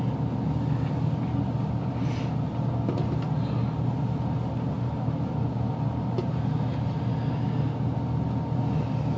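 Steady low room hum, with a few faint soft rustles as a fabric liner is handled and stitched by hand with needle and thread.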